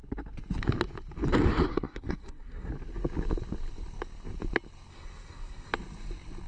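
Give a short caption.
Off-road 4x4 driving slowly over a rough dirt track: a steady low engine rumble.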